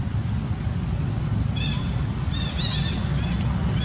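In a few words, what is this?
animal calls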